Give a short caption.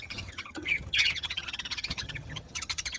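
A flock of budgerigars chirping and chattering, many short high calls overlapping in irregular bursts, with a few louder outbursts.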